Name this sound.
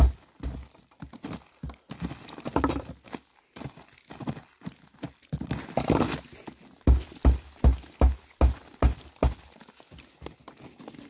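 chopping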